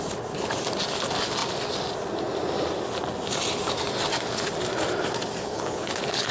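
Soft rustling and scattered small clicks and taps as a large white PLM umbrella and its Einstein strobe head are adjusted by hand on a light stand, over a faint steady hum.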